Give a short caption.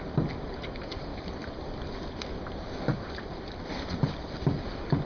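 Pigs feeding on hay: short, irregular low chewing and rooting sounds that come in small clusters, over a steady faint hiss.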